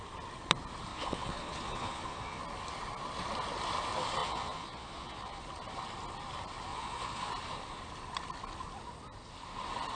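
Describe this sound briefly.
Small waves washing up on a sandy beach: a steady wash that swells now and then.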